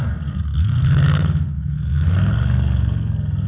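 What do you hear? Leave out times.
Jeep Grand Cherokee's 5.7-litre Hemi V8 revving up and falling back again and again as it spins donuts in snow with traction control off, with a rush of noise at each loudest rev.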